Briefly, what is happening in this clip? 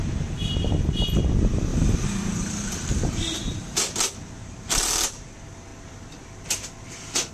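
Cordless impact driver run in five or six short bursts, rattling as it drives bolts home at a scooter's front brake caliper and fork, over a low background rumble.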